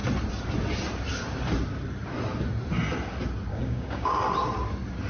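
Breathing and scuffling of jiu-jitsu players grappling on the mats, gis rubbing against each other and the mat, with a brief louder noise about four seconds in.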